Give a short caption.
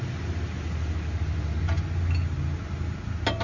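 Aluminium-profile double head cutting saw running with a steady low hum that slowly fades. A few sharp metallic clicks sound over it.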